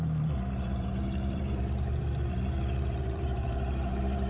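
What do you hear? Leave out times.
Ferrari F430 Spider's V8 idling steadily through a Kline aftermarket exhaust, loud and even.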